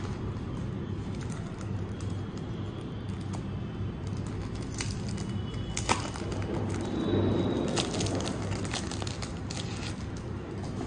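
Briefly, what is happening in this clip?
Wrapper of a Topps trading card pack being torn open and crinkled, with scattered crackles and clicks over a steady low hum.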